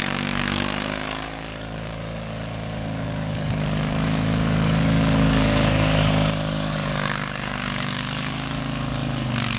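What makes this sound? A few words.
garden tractor engine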